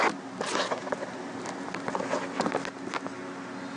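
Irregular light clicks and taps from close-up handling, some single and some in quick runs of three or four, over a faint steady room hum.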